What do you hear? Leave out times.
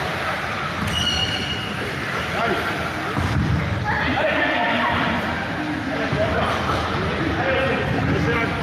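Voices calling out across a large sports hall during powerchair football play, with a few thuds of the ball being struck by the chairs' foot guards.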